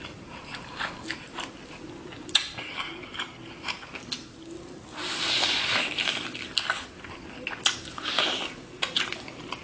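Close-up eating sounds of corn on the cob being bitten and chewed: short wet clicks and crunches, with a louder noisy rush of sucking or slurping about halfway through.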